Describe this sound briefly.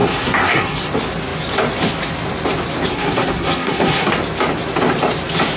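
Light metallic clicks and clinks as an outer tie rod end is spun by hand onto a steering rack's threaded inner tie rod against its jam nut.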